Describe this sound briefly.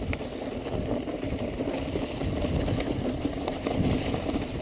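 Mountain bike descending a rough, rocky dirt trail: knobby tyres rumbling over rocks and roots, with the bike rattling and knocking over the bumps.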